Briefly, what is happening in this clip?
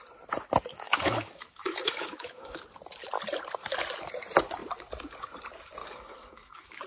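Shallow water lapping and trickling among shoreline rocks, with small irregular splashes and ticks as a caught trout is held in the shallows.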